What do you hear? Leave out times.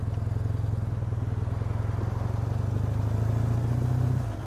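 Motorcycle engine pulling steadily under way.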